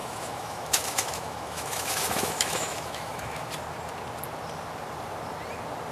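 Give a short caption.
Blue jay landing and hopping in dry leaf litter.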